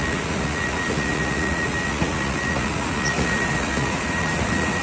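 Steady factory background roar in a beverage bottling plant's warehouse, with a thin steady high whine running through it.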